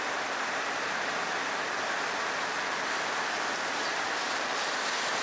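Heavy rain falling steadily onto wet asphalt pavement, an even wash of drops splashing on the puddled surface.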